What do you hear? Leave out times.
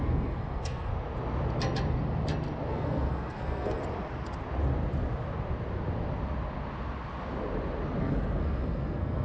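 Steady low rumble of road traffic on the overhead highway bridges.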